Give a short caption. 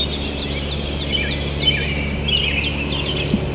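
Several songbirds singing over one another, a mix of fast trills and short slurred phrases, over a steady low hum.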